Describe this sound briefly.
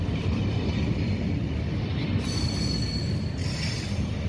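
Freight train of open box wagons running past at speed: the steady noise of steel wheels on rail.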